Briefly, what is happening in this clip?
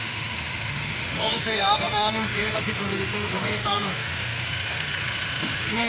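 An engine idling steadily, a low hum running under short stretches of a man's speech.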